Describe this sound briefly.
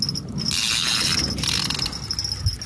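Fishing reel clicking rapidly while a big hooked sturgeon is fought on the line.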